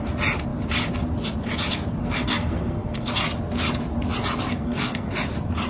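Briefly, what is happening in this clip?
Sharpie permanent marker writing on a paper index card: a quick run of short, faint strokes as a word is written out.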